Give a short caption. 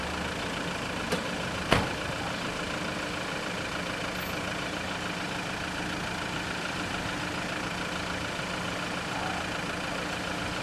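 Car engines idling steadily in a queue at a closed level crossing.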